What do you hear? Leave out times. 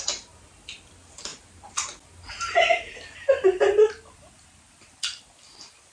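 A person laughing and giggling.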